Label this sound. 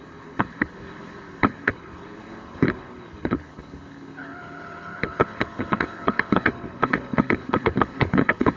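snowmobile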